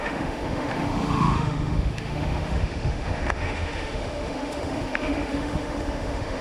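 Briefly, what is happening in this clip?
Mountain bike rolling fast over a gravel dirt road: tyres crunching on loose stones.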